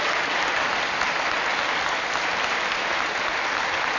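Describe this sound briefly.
A congregation applauding steadily, many hands clapping at once.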